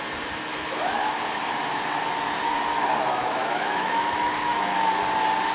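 Vintage Electrolux SuperJ canister vacuum with its power nozzle running on carpet: a steady rush of air with a motor whine that wavers in pitch as the nozzle is pushed back and forth.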